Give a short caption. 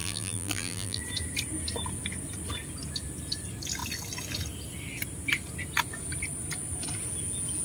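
Water dripping and trickling with scattered light clicks, as wet hands move in the bottom of a small boat.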